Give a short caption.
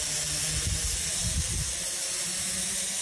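Zipline trolley pulleys running along the steel cable with a steady hiss, while wind buffets the microphone in an uneven low rumble.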